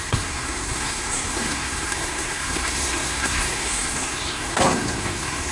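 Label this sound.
pouring water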